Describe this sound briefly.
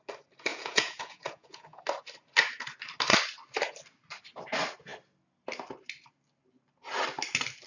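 A hockey trading-card box and its packaging being torn and crinkled open, in repeated crackling bursts with short pauses.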